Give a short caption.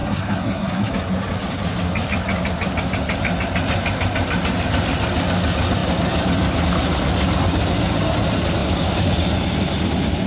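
Engine of a small narrow-gauge locomotive running steadily as it pulls its passenger cars past, growing louder as it comes close.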